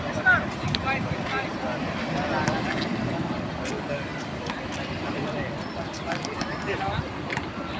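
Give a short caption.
Pickup basketball game on an outdoor concrete court: a ball bouncing with repeated sharp knocks and players' voices calling out, over a steady hum of road traffic.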